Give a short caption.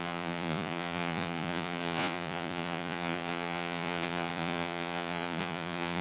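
Waterfall cascading over rock ledges into a pool: a steady, even rush of falling water.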